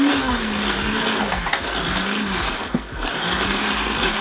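Electric blender run in short pulses, chopping tomato and red onion: the motor whirs up and winds down again about four times.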